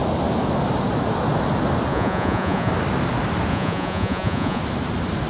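Ocean surf breaking offshore and washing up a sand beach, a steady rush of noise, with wind rumbling on the microphone.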